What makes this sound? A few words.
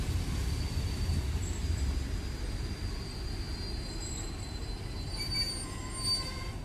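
train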